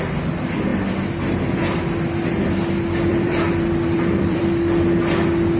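Automatic paper-feed hot foil stamping machine running: a steady mechanical clatter with repeated sharp clacks from its stamping and feeding cycle. A steady hum joins about one and a half seconds in.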